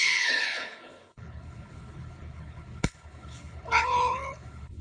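A cat's long drawn-out scream fading away about a second in; then a sharp click, and about a second later one short wavering meow.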